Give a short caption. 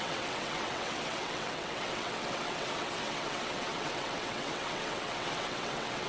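Steady rushing noise of a boat running underway, with a faint steady hum.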